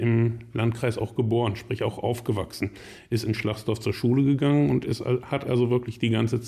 schlagsdorf - im grenzhuus
Produktion: Deutschlandradio Kultur/Norddeutscher Rundfunk 2009
Schaalsee Biosphere Reserve, Schlagsdorf, Germany, 8 August 2009